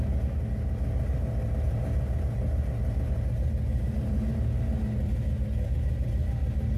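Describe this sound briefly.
Buick 455 V8, hot after running, idling steadily and loudly.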